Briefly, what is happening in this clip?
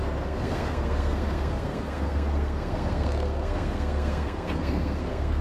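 A Mersey ferry's engines running underway with a steady low rumble, under a haze of water and wind noise.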